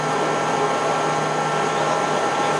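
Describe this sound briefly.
Scharmann Heavycut 4.2 ram-type floor boring and milling machine running: a steady low hum with several constant higher tones over an even mechanical hiss, unchanging throughout.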